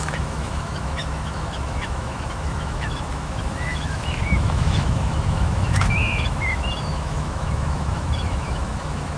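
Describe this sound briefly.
Wetland ambience.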